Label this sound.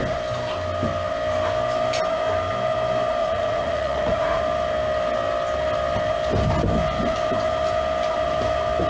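hum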